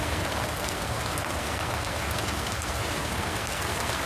Soundscapes > Urban
You can hear light to moderate rain. Recorded in the city of Munich, in a garden. The microphone was placed in a wooden garden house, with the door open for the recording. Near the garden house, there was a tree with many leaves on which the rain was falling. Occasionally, you can hear birds chirping and public transportation, but very subtly. The main sound is the rain.